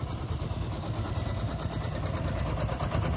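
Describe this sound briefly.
Sand-laden công nông three-wheeled farm truck's diesel engine running under load with a fast, even knocking beat.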